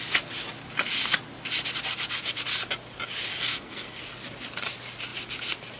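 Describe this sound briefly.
Crumpled paper tissue rubbing over a plastic LED downlight diffuser lens in quick, uneven strokes, wiping off thermal grease that has squeezed through it.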